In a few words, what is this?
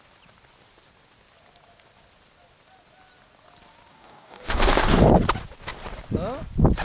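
pigeon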